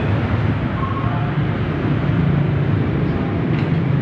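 Steady, loud rumble of road traffic, with faint voices in the background about a second in.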